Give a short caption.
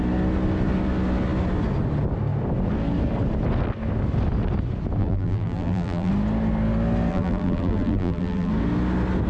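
Polaris RZR side-by-side's engine driven off-road, its pitch rising and falling again and again as the throttle is opened and let off, over a constant rushing noise.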